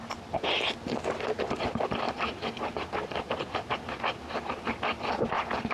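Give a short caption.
Close-miked eating of japchae: sweet potato glass noodles slurped into the mouth.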